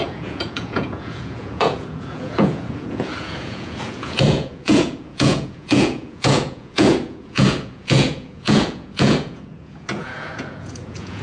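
Hammer blows on the door hinge of a Jeep Cherokee XJ, struck through a tool held in locking pliers to drive out the worn hinge pin. A couple of lighter taps, then about ten hard metallic blows at roughly two a second.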